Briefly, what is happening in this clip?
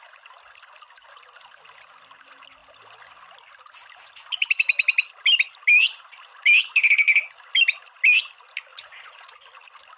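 White-rumped shama (murai batu) singing rapid-fire 'tembakan' trills.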